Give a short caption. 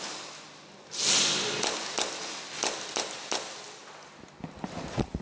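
Airsoft guns firing indoors.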